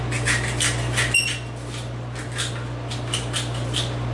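Pepper mill grinding over a pot: a run of short grinding strokes, about three a second, then a single sharp metallic ping about one and a half seconds in, followed by a few softer grinding strokes.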